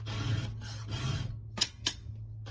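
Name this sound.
chainsaw file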